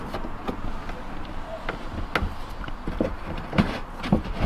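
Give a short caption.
Twist drill bit turned by hand in a hole in a car's side skirt, enlarging the hole: a series of irregular sharp scrapes and clicks as the bit bites and shaves the edge.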